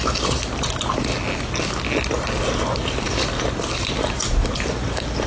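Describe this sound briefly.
Close-miked chewing of a crispy fried egg roll.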